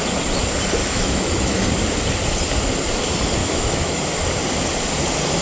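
Steady rush of a shallow creek riffle, with wind rumbling on the microphone.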